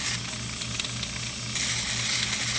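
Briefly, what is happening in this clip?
Foredom flex-shaft rotary tool at low speed spinning a 120-grit sandpaper sleeve on a soft rubber contour-sanding mandrel, sanding a holly wood knife handle: a steady scratchy hiss over a low motor hum.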